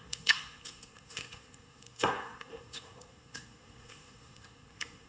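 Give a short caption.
Clear slime being handled, peeled out of a plastic dish and laid in a glass tray: scattered sharp sticky clicks and snaps.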